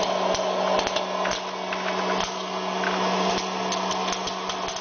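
Hot-air popcorn popper running: its fan blows with a steady hum while kernels pop in frequent, irregular sharp pops.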